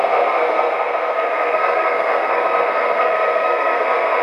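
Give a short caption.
Proto-Sound 3.0 diesel engine sound of an MTH O scale SD50 model locomotive, idling steadily from its onboard speaker.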